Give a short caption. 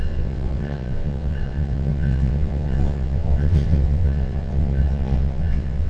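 GO Transit commuter train in motion, heard from inside a passenger coach.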